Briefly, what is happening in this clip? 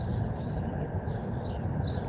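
Small birds chirping and trilling faintly outdoors in short, irregular bursts, over a steady low background rumble.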